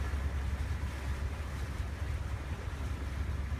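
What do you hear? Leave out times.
Steady low rumble of a boat under way, with wind buffeting the microphone and water washing past.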